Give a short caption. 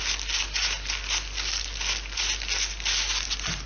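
Thin disposable plastic gloves crinkling and crackling in many small irregular clicks as gloved hands knead and fold a lump of marshmallow fondant.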